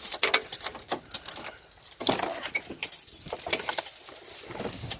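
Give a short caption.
Handheld phone handling noise while someone walks to a car and climbs in: scattered rustling of clothing, clicks and light jingling.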